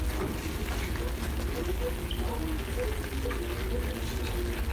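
Diced steak and onion frying in butter in a skillet, a faint steady sizzle.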